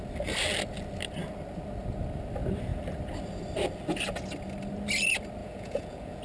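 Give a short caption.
A boat motor running steadily.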